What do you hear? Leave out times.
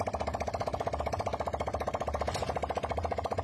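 Piston engine of a homemade helicopter running steadily, a rapid, even stream of firing pulses.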